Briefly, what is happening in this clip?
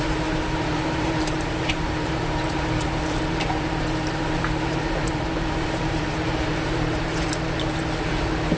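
Pan of water with chiles and tomatoes simmering on the stove: faint scattered bubbling pops over a steady low hum.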